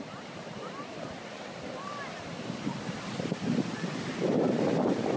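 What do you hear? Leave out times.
Ocean surf breaking and washing up the beach, with wind buffeting the microphone.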